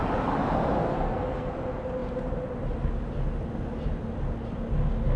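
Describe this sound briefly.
Street traffic: cars passing, two of them louder as they swell past and fade, over a steady low rumble.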